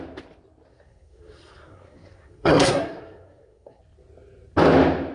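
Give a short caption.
AR-15-style rifle firing about fourteen shots at an irregular pace, several as quick doubles.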